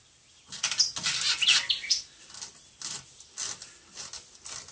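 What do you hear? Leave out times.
Worm-drive hose clamp being tightened with a nut driver on a wooden hoe handle: an irregular run of small clicks and ticks from the screw and tool. Birds chirp with short high calls several times.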